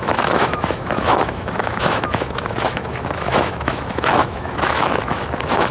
Green Bay, WI, USA - Icy Fox River Trail
Sounds underfoot as we walk across melting ice and snow down the Fox River Trail. Lake Michigan gulls have come to the thawing river, looking for food. Recorded with the mighty and handy Sony PCM-D50 with built in mics.
Brown County, Wisconsin, United States of America, 17 March 2013, 16:50